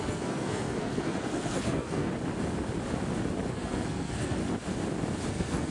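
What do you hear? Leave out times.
Sea surf breaking and washing over a rocky shore, with wind buffeting the microphone.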